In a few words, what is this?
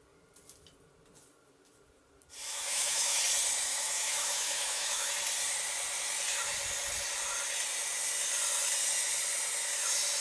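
belt sander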